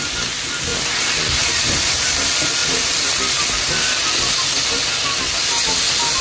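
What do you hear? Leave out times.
Chicken, diced bell peppers and freshly added chopped tomatoes sizzling in a wide paella pan as they are stirred with a metal spoon.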